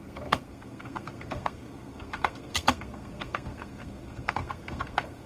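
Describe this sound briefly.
Typing on a computer keyboard.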